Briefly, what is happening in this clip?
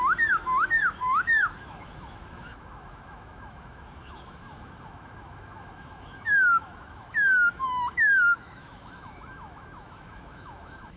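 Black-throated laughingthrush singing: loud phrases of quick, repeated whistled notes that sweep up and drop, broken by pauses.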